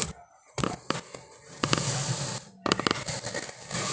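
Handling noise: several soft clicks and rubbing as the smartwatch is held and turned in the fingers, with a few short stretches of hiss.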